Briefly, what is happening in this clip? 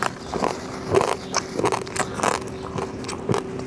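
A person chewing a mouthful of food close to a clip-on microphone.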